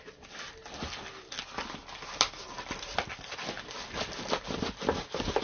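Crinkling and rustling of a rolled diamond painting canvas being handled and rolled back the other way by hand: a run of small, irregular crackles and taps.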